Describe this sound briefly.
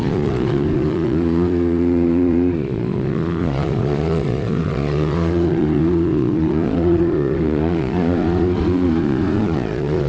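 Honda XR100R's air-cooled single-cylinder four-stroke engine revving hard and easing off again and again as the bike is ridden around a motocross track, the pitch climbing and dropping through the gears.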